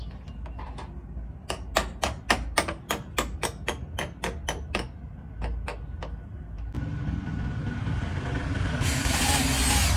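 A quick run of hammer blows, about four a second for some three seconds, then a few lighter knocks. Near the end a steady rushing noise builds up and grows louder.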